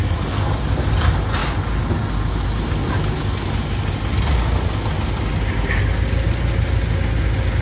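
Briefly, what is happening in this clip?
Generator engine running steadily with a low, even hum.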